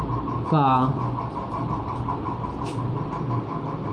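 A man says one drawn-out word about a second in. Under it a steady background hum runs throughout, and a single short click comes near three seconds.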